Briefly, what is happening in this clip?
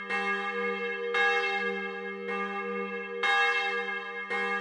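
Swinging church bells of a three-bell peal, recorded close up in the bell tower.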